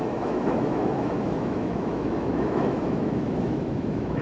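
New York City subway train (an R46 on the C line) running out of the station into the tunnel: a steady rumble and clatter of steel wheels on the rails.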